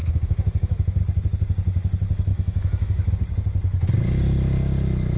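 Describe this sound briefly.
Small motorcycle engine running under way, its revs climbing and falling with the throttle and gear changes.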